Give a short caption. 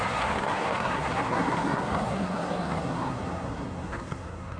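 A fire engine and other emergency vehicles driving past.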